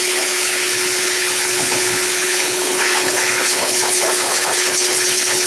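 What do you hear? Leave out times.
K9 heavy-duty dog dryer blowing air through its hose into a Bernese mountain dog's thick coat: a loud, steady rush of air over a steady hum, swelling and easing a little as the nozzle is moved over the fur.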